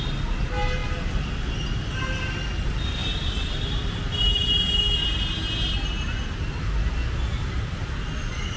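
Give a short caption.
Busy road traffic: a steady rumble of passing engines and tyres.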